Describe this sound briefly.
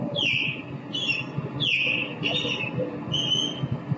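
A bird calling over and over.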